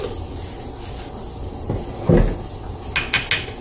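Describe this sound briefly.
Kitchen handling noises.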